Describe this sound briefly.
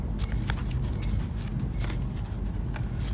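Two paper strips being folded over each other by hand into a concertina: soft crinkles and crisp little crease clicks at an irregular pace, over a faint low room hum.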